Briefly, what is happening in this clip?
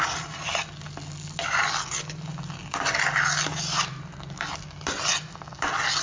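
Metal spatula stirring and scraping a thick almond-and-sugar paste around a pan.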